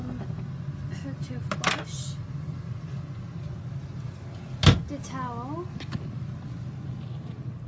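Small bathroom cabinet doors clicking, then one sharp knock about four and a half seconds in as the medicine cabinet door is banged shut, over a steady low hum.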